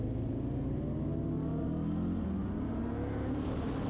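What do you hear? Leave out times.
Aprilia sport bike engine accelerating through the gears.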